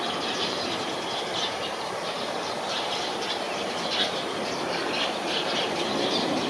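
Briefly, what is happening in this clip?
Embraer 175 jet airliner climbing out after takeoff.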